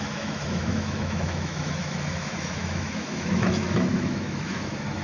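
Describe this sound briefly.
Small electric motors of toy trucks running with a steady low hum as they wade through shallow water.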